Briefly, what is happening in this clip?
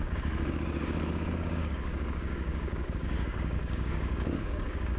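KTM adventure motorcycle's engine running as it is ridden, its pitch rising and falling with the throttle, with a few short knocks along the way.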